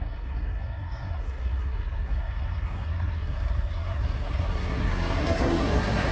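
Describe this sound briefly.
Freight train of GE diesel locomotives approaching and drawing alongside, its deep engine rumble building steadily louder.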